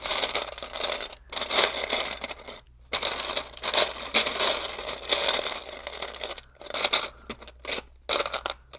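Hands sifting through loose plastic LEGO pieces, a continuous rustling clatter of small bricks with a few brief pauses, as the builder searches for a particular piece.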